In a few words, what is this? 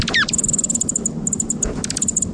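songbird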